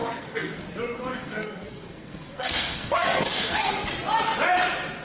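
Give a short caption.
Sparring swords striking: clusters of sharp clashes and hits at intervals, echoing in a large sports hall, with shouting voices between them.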